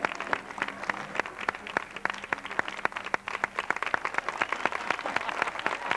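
Scattered hand claps from an audience, a few at a time in an uneven patter.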